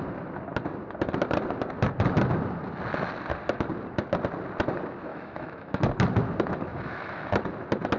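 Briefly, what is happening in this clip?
Fireworks display: aerial shells bursting in a dense, continuous barrage of bangs and crackling.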